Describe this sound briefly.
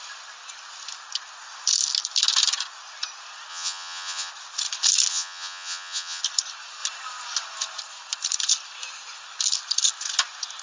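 Irregular sharp clicks and taps of Eurasian tree sparrows pecking and cracking sunflower seeds on a feeder tray.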